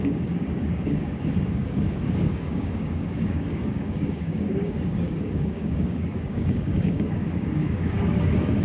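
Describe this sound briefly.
BKM-60102 tram running between stops, heard from on board: a steady rumble of the wheels on the rails and the running gear.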